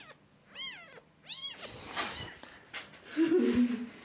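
Siamese kitten mewing: three high, short cries, each rising and falling, about a second apart. Then rustling, and a louder, lower, wavering call about three and a half seconds in.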